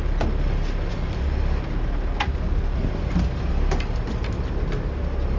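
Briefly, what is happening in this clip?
Fishing boat at sea with its engine running in a steady low rumble, mixed with wind and water noise, and scattered sharp clicks and knocks.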